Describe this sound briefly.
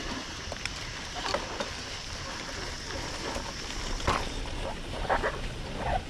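Gravel bike rolling over sand and gravel: a steady rolling hiss from the tyres with sharp knocks and rattles from the bike as it hits bumps.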